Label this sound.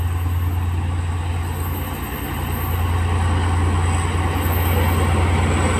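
freight train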